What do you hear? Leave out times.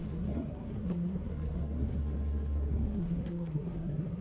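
Bus engine and road noise heard from inside the cabin while driving.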